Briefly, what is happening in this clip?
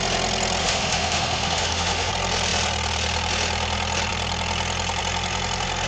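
Skid steer loader's engine running steadily while the machine lifts and sets a farm implement onto a trailer.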